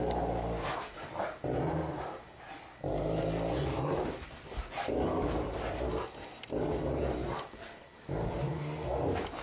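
Saint Bernards growling in play while tussling over a toy: rough, low growls about a second long, one after another every second or so.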